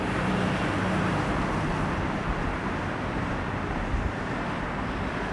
National Sports Complex Station - Traffic noise
Traffic noise, Sony ECM-MS907, Sony Hi-MD MZ-RH1
高雄市 (Kaohsiung City), 中華民國, 25 February 2012, ~19:00